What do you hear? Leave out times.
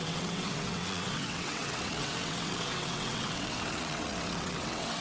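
Quad bike (ATV) engine running under way, its revs rising and falling over and over with the throttle.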